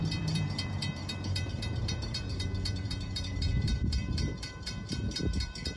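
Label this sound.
train bell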